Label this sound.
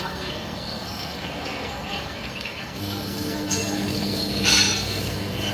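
bird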